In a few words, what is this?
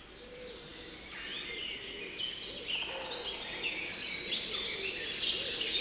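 birds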